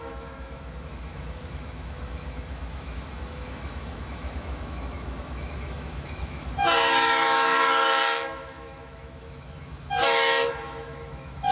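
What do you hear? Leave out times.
Lead EMD GP38-2 diesel locomotive's air horn sounding the grade-crossing signal.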